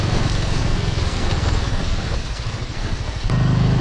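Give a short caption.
Motorcycle engine running under way, the throttle rising and falling.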